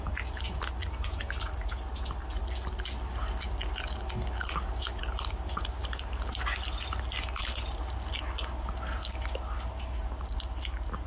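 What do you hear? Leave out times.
A small dog chewing and biting on a piece of raw chicken held in a hand: a dense, irregular run of short wet clicks and crunches from its teeth working the meat.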